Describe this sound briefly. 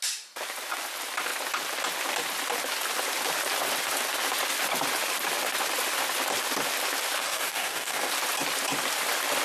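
Steady rain: an even hiss with scattered sharp drops striking close by. It opens with a quick run of about eight evenly spaced taps.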